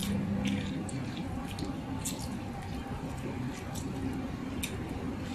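Lemon squeezed by hand over a pan, juice dripping into a marinade of garlic, with soft squishes and scattered small drips and ticks. A low steady hum stops about half a second in.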